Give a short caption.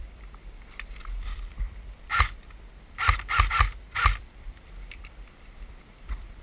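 CYMA AK-47 AEG airsoft replica firing single shots.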